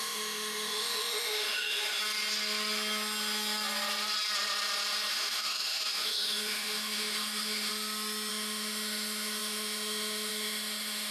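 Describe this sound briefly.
A 3018 Pro desktop CNC router's small DC spindle motor runs with a steady hum while the bit mills a wood board.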